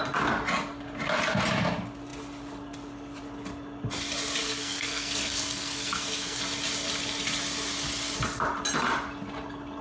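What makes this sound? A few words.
kitchen sink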